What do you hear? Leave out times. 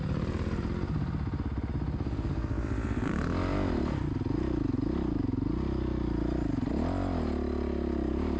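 Dirt bike engine revving up and down constantly under load as it climbs a rough, rocky trail, with clattering and scraping knocks from stones and brush.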